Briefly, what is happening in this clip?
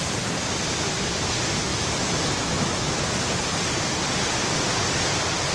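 Heavy surf breaking over and pouring between coastal rocks: a steady, continuous rush of churning white water.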